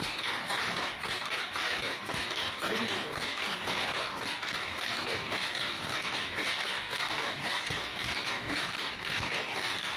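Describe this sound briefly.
Power loom running at speed.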